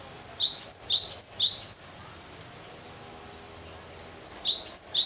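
Cinereous tit (glatik batu) singing: a clear two-note phrase, high then lower, repeated about twice half a second in two runs, four times in the first run and again about four seconds in.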